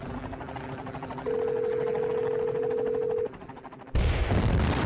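Helicopter blades chopping in fast pulses. About a second in, a steady phone-like tone joins for two seconds. About four seconds in, loud explosions cut in.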